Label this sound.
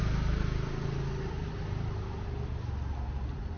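vehicle engine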